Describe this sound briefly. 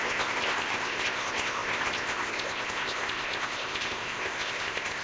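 Large audience applauding steadily, a dense sustained patter of many hands clapping.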